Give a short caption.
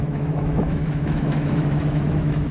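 Motorboat engine running steadily out on the lake, a held low hum under wind and water noise.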